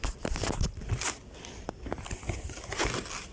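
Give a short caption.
Clear plastic photo-album sleeves crinkling and rustling as a page is handled and turned, in irregular crackles.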